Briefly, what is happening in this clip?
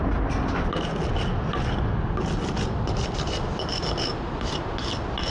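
Bricklaying work on a steel scaffold: scraping and rubbing.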